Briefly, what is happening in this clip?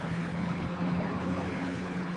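Seibu 40000 series electric train running in over the points and passing, its traction motors giving a steady low hum over wheel and rail noise.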